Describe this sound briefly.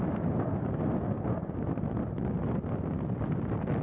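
Steady rumbling roar of an ash eruption from Semeru's summit crater, mixed with wind on the microphone.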